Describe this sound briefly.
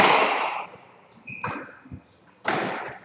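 Squash rally.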